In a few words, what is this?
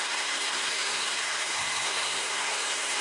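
hair dryer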